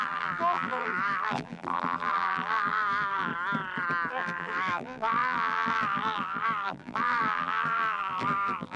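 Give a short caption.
A long, wavering moaning and wailing voice of a reanimated corpse.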